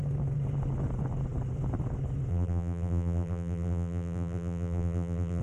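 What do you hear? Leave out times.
Snowmobile engine running under the rider.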